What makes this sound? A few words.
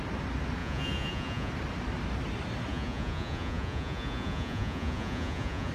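ambient noise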